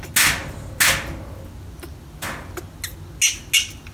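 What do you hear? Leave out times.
Baby monkey giving short, sharp, high squeaks in scattered bursts.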